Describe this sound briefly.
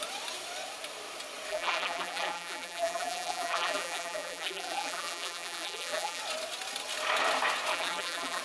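Steady hiss of rain outside a window.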